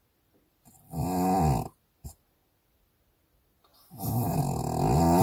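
A person snoring in deep sleep, picked up by a phone's microphone inside a truck. There are two snores about three seconds apart, the second longer than the first.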